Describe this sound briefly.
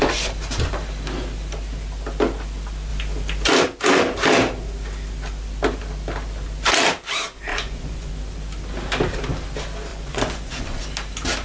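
Cordless impact driver run in short bursts, several times over with pauses between, hammering out old rusted screws.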